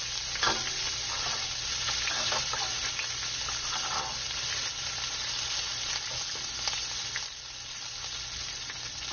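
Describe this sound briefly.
Pork chops sizzling in oil in a frying pan, a steady hiss, with scattered clicks and scrapes of a knife and metal spatula against the pan as a chop is cut.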